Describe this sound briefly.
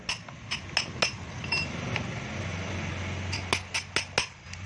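Hammer blows on a chisel cutting the copper windings off an A/C compressor motor's steel stator: sharp metallic clinks with a short ring, irregular and in quick runs.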